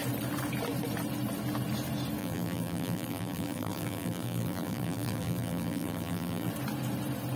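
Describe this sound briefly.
Soy-vinegar stew simmering in a metal wok as snow peas are tipped in and moved with chopsticks.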